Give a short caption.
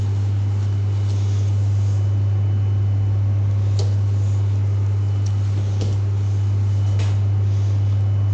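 A steady low hum, with faint scattered clicks and rustles.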